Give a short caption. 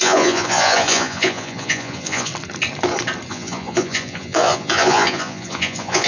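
A spoon stirring simmering lentils and spinach in a metal pot, with irregular clinks and scrapes against the pot's sides and bottom.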